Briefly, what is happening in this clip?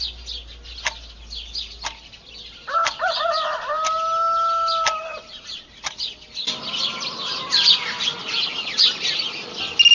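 Birds chirping.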